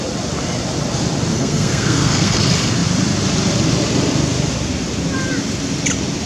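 Distant engine rumble that swells over a couple of seconds and then fades, with a few faint short chirps near the end.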